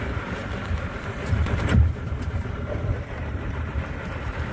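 Small outboard motor running steadily under way, pushing a skiff along, being test-run after it had broken down. A brief louder knock about two seconds in.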